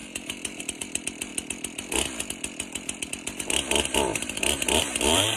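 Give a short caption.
Stihl MS271 Farm Boss chainsaw's two-stroke engine catches on a cold-start pull and runs at a steady high speed.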